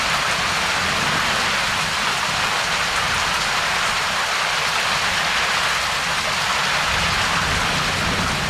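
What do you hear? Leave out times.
Steady, heavy rain falling in a thunderstorm.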